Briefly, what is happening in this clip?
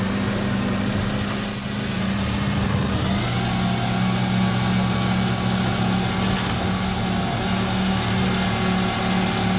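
Dennis Eagle refuse lorry's diesel engine running steadily while wheelie bins are emptied at the rear.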